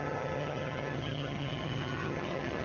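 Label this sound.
traffic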